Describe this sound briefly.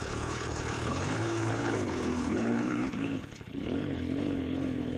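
Dirt bike engines on a rocky hard-enduro climb.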